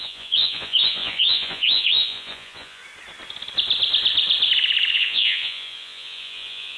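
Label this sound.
songbird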